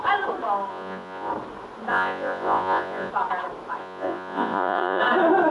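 A woman's voice speaking on stage in a hall, indistinct, with a louder outburst of voice about four and a half seconds in.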